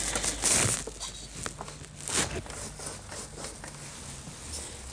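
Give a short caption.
Clattering and rubbing of plastic and metal parts as a disassembled Brother CS6000i sewing machine and its loose plastic housing are handled, irregular and continuous.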